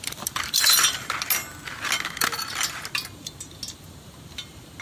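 Camp cookware and utensils clinking and rattling as they are handled, loudest about a second in. The clatter thins to a few light ticks after about three seconds.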